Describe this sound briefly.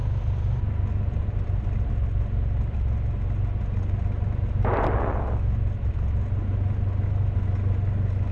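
Cessna 172 Skyhawk's piston engine and propeller running with a steady low drone.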